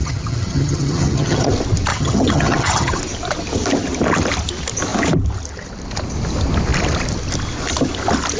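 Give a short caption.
Kayak paddling on a lake: water sloshing and dripping from paddle strokes against the hull, with frequent small splashes.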